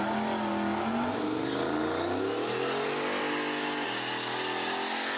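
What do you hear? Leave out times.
Square-body GM pickup's drag-race engine revving hard during a burnout, its pitch climbing and falling in several surges.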